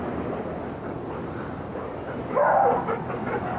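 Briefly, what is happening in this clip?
Dogs playing.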